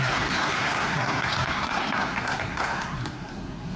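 Audience applauding, a dense patter of clapping that dies away about three seconds in.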